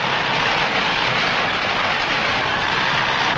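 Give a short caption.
Wheel loader's engine running among demolition rubble, a steady noisy rumble and clatter.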